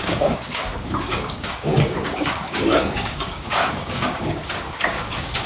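Pedigree Welsh sow and her piglets, a few hours old, grunting softly, with scattered short rustles in the straw bedding.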